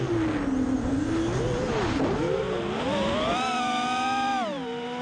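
FPV quadcopter's electric motors and propellers whining, the pitch dipping and wavering with the throttle, then climbing sharply about three seconds in, holding high for about a second and dropping back to a steady tone.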